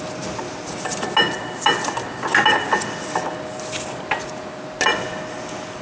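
Brake pads being worked out of a Brembo brake caliper: about five light metallic clinks, each with a short ring, as the pads' metal backing plates knock against the caliper.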